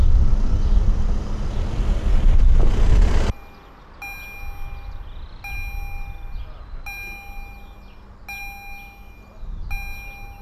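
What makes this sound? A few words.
crossing bell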